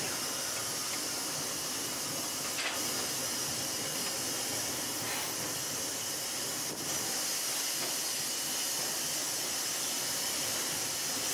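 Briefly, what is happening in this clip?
South African Railways class 19D 4-8-2 steam locomotive running, heard from its footplate: a steady loud mix of the engine working and wheels on the rails.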